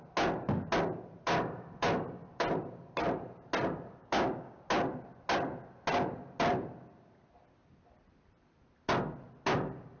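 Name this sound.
hammer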